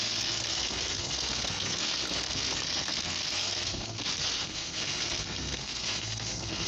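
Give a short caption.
Heavy rain drumming on a car's roof and windscreen, heard from inside the car.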